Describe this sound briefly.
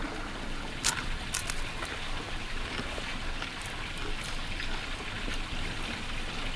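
Steady outdoor background hiss that sounds like running water.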